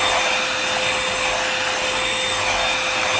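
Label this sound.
vacuum cleaner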